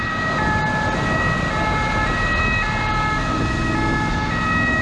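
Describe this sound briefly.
Ambulance two-tone siren, its notes alternating back and forth.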